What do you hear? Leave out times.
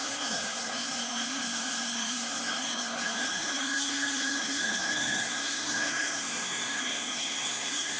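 Home-built central vacuum's two stacked vacuum-cleaner motors running under load during a suction test, a loud steady whine with a hiss.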